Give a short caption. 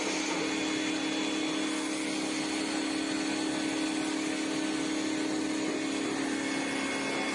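Bosch Aquatak 125 1500-watt electric pressure washer running steadily with a constant hum, its jet hissing as it rinses car shampoo off a car's body.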